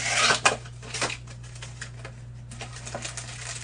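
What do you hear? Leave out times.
Hands tearing open and crinkling the wrappers of basketball trading-card packs, in short scattered bursts, over a steady low hum.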